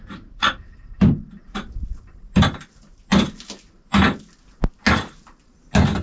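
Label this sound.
impacts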